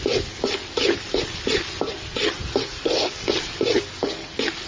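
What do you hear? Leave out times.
Metal spatula scraping and stirring a spice paste frying in oil in a metal pan.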